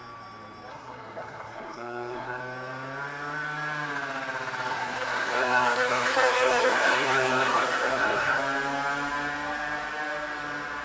Burjasot, Valencia, España - metro en superficie en Burjassot
Metro en superficie
Valencia, Spain